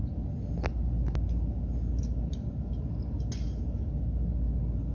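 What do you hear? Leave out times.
A 7-iron striking a golf ball off a range mat.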